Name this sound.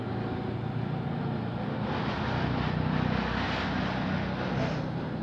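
garbage truck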